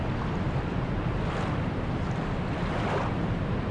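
Loud, steady rush of falling water from a waterfall, swelling slightly about one and a half seconds in and again near three seconds.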